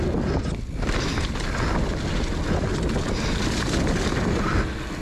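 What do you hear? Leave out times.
Wind buffeting the microphone and mountain bike tyres rumbling over rock on a rocky descent, with frequent sharp clattering knocks from the hardtail bike jolting over the rocks.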